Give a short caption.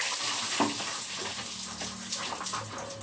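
Water poured again and again from a plastic dipper over a person's head and body, splashing and running onto the floor: a dipper (tabo) bath.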